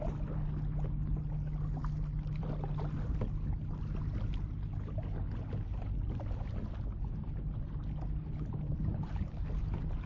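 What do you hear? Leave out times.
Kayak paddle strokes splashing and dripping beside a plastic sit-on-top kayak, with many small splashes over a steady low rumble.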